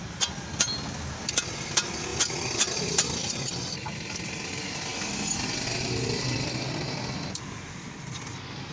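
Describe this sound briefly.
Metal clinks and sharp clicks from hand work on a car's rear drum-brake assembly.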